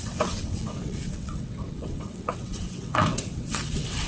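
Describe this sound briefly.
Scattered light clicks and rustles of hands handling woven wire fencing and a strap.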